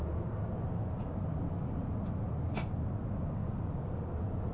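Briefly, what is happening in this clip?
Steady rumble of airliner cabin noise inside a Boeing 777-200ER, from its engines and the air rushing past, with a few faint clicks.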